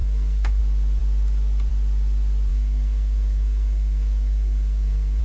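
Steady low electrical mains hum with a stack of evenly spaced overtones, with a couple of faint ticks about half a second and two seconds in.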